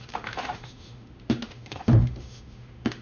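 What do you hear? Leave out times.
Blocks of Cap gym chalk crushed and snapped between bare hands: irregular dry crunching and crackling with sharp snaps, coming in dense clusters with short lulls.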